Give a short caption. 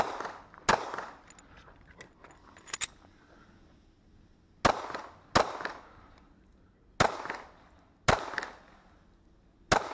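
Pistol firing .22 LR through a CMMG conversion on a PSA Dagger, about ten sharp shots mostly in quick pairs, with short pauses between the pairs.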